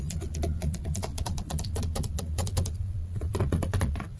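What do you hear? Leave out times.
Long fingernails tapping and scratching quickly on the textured plastic airbag cover of a Ford Mustang's steering wheel.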